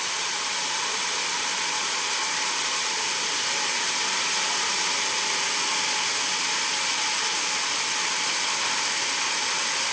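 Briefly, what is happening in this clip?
Sawmill band saw running and cutting through a coconut log: a steady hiss with a constant whine.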